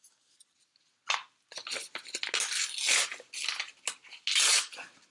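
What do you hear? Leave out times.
Paper map being torn into small pieces by hand.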